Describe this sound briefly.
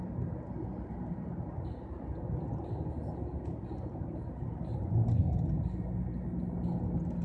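Road noise inside a moving car's cabin.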